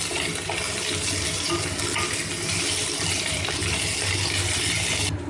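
Onions with garlic and ginger paste sizzling in hot mustard oil in a kadhai, stirred with a spatula that clicks and scrapes against the pan now and then. The steady hiss drops away suddenly about five seconds in.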